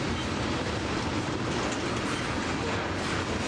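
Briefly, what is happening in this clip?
Freight train of railroad tank cars rolling past close by: loud, steady noise of steel wheels running on the rails.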